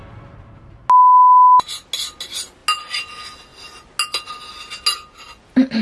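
A steady single-pitch beep lasting under a second, then a spoon clinking and scraping against a bowl in a run of quick ringing clinks, with a brief low falling sound near the end.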